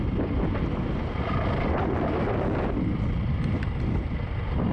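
Heavy wind buffeting on a helmet-mounted microphone while riding, with a 450 dirt bike's engine running underneath.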